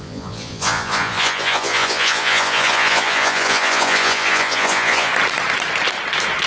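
Audience applause, breaking out about half a second in and thinning out near the end.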